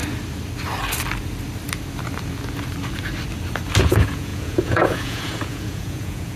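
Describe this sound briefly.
Paper planner pages being turned and handled: a few short rustles and taps.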